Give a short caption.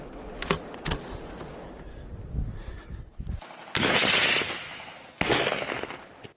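Battlefield gunfire and explosions: a string of sharp bangs, some with short rushing tails.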